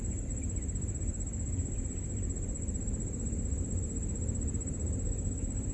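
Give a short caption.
A steady, high-pitched insect drone holds on one unbroken note, over a continuous low rumble.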